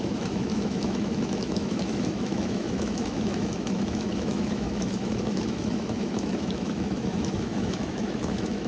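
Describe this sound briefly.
Steady rain falling on a car's windscreen and roof, heard from inside the car: an even, low drumming hiss with faint ticks of single drops.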